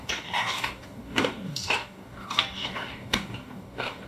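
Forks and knives clicking and scraping on ceramic plates as breaded chicken cutlets are cut and eaten, with some chewing; the clicks come singly, about half a dozen spread through.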